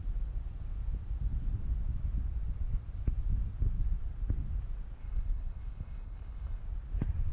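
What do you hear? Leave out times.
Wind buffeting an outdoor camera microphone.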